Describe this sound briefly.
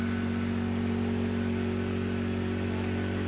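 A machine running with a steady low hum that holds one unchanging pitch.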